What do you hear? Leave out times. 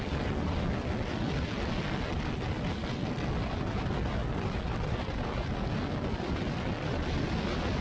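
Steady wind noise on the microphone mixed with the engine and road noise of a Yamaha NMAX scooter with an aftermarket RS8 CVT, under way at speed.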